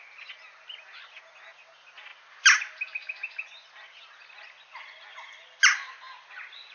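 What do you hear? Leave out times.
Western jackdaws calling.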